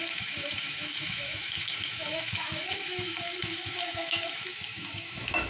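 Grated unpeeled garlic sizzling in hot oil in a nonstick kadai: a steady low sizzle with light crackles as the tadka is started.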